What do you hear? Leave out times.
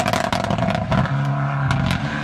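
Rally car engine at full throttle passing close, its revs climbing and dropping in steps through gear changes.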